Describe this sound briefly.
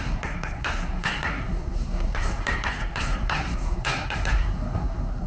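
Chalk writing on a blackboard: a quick, irregular run of sharp taps as the chalk strikes the board.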